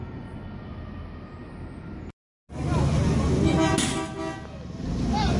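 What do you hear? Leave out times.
Distant emergency siren wailing up and down over a steady rumble of city noise.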